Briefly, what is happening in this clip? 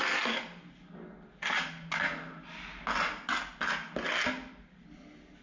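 Rasping scrapes of a trowel working tile adhesive: two longer strokes.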